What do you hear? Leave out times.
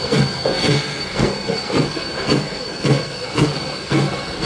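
Sierra Railway No. 3, a 4-6-0 ten-wheeler steam locomotive, running light on its own after being uncoupled from its train.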